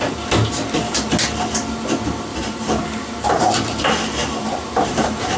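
Plastic LED ceiling-light base being handled against the ceiling while wires are fed through it: a handful of irregular clicks, knocks and scrapes.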